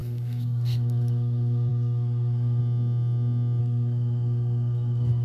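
Whirlpool direct-drive washing machine motor powered on but not turning, giving a loud, steady electrical hum. This is the sign of a stalled motor, which the owner takes for more than likely a bad motor since a replacement capacitor did not cure it.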